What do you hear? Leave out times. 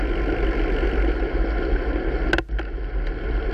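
Steady wind and road noise on the microphone of a bicycle-mounted action camera while riding, with a strong low rumble of wind buffeting.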